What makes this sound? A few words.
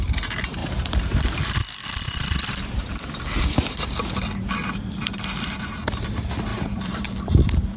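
fishing reel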